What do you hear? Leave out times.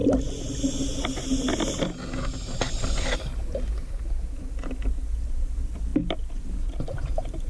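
Scuba regulator breathing underwater, over several slow breaths: a hissing inhale through the regulator alternating with a rumbling burst of exhaled bubbles. A steady low hum runs underneath, with a few faint clicks and scrapes.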